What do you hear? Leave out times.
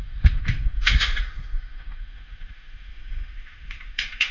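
Steel mesh fence gate being swung and latched, its metal frame and latch clanking.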